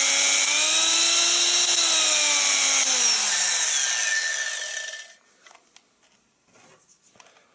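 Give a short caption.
Old 140-watt electric hand mixer motor running with no beaters fitted.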